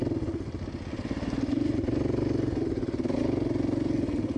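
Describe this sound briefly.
Yamaha Raptor 700 ATV's single-cylinder four-stroke engine running under throttle while riding over dirt desert tracks.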